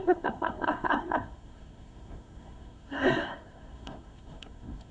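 A person laughing in quick, evenly spaced bursts for about a second and a half, then one breathy laugh about three seconds in. A few faint clicks follow.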